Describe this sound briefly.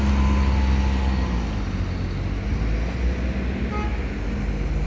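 Road traffic at a city intersection: car engines running and vehicles passing one after another with tyre noise, the hum swelling and fading as each goes by.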